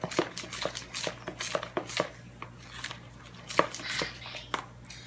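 Spoon clicking and knocking against a mixing bowl while stirring brownie batter: irregular taps, several a second at first, then sparser, with one sharper knock near the end.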